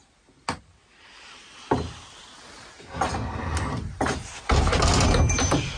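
Cabin door being pulled shut: a sharp click about half a second in, a knock a second later, some scraping and rustling, then a heavy thump with rattling about four and a half seconds in as the door closes.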